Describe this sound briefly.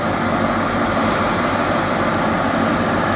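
Class 43 HST power car's diesel engine running with a steady low hum as the train draws slowly into the platform, growing steadily louder as it comes closer.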